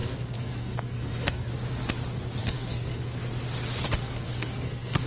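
Scissors snipping ivy stems, a scattering of short sharp clicks at irregular intervals, over a steady low hum.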